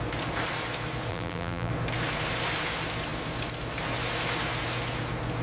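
Shredded scrap metal pouring onto a conveyor belt: a steady clattering hiss over a low machine hum. The hum changes near the end.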